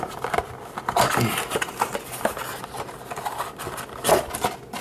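Hands handling trading card packs in their wrappers and the cardboard blaster box: irregular rustling, crinkling and scraping, with a busier burst about a second in and another just after four seconds.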